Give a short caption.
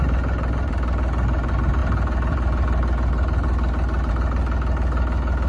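Tractor engine idling steadily, a loud even low hum with no change in speed.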